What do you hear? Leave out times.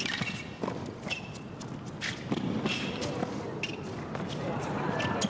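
Tennis rally on an indoor hard court.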